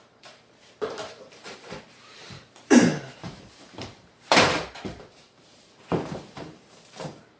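A door being opened and shut: several separate knocks and bangs, the loudest about two and a half and four seconds in.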